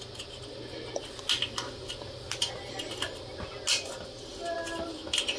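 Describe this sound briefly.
A small metal nut and washer clicking and tapping as they are fitted by hand onto the ground-wire bolt of a Honda Z50 frame: a few faint, scattered clicks.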